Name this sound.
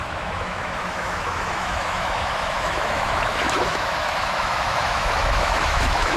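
water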